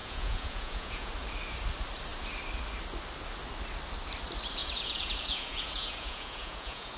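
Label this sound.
bird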